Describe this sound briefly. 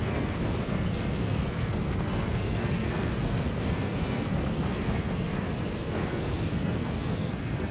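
Heavy, steady wind buffeting a helmet-mounted action camera's microphone, as on a moving motorbike.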